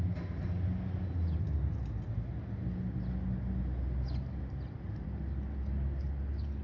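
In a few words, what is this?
road traffic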